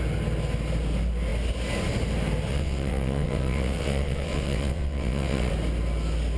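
A boat's engines running steadily at speed, with the rush of wind and churning wake water over them.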